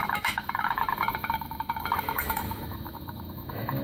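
Acrylic paint being stirred with a stick in a small metal tin, the stick scraping and clinking against the tin's sides with a few sharp taps. The stirring fades away about halfway through.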